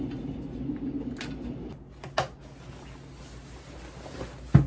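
Bag being packed by hand: handling noise with a few light knocks, and a louder thump near the end.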